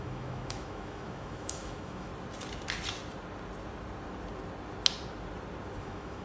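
Handling of a waterproof paper wristwatch strap as it is wrapped around a wrist: a few scattered sharp clicks and a short crinkly paper rustle about two and a half seconds in, over a low steady hiss.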